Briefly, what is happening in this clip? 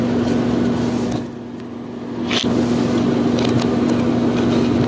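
A steady electrical hum with a low buzz, as of an appliance running.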